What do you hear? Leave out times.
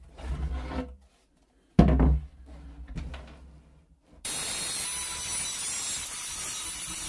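A cordless drill driving screws into plywood.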